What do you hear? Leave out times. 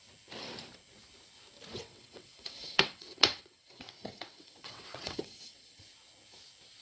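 Irregular clicks, knocks and rustles from a plastic kitchen mixer and its mains cable being handled.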